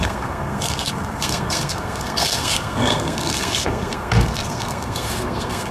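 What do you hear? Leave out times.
Latches and hinges of a C4 Corvette's manual convertible top clunking as the lid over the folded top is opened and the top is pulled up.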